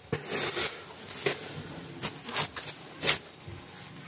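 Scattered light clicks and taps of hands fitting a new oil seal into a motorcycle engine's aluminium crankcase, about eight in all.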